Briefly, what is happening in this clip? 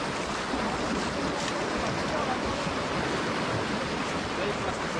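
Steady rushing of river water.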